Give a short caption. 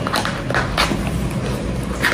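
Hands handling packaging and supplies on a desk.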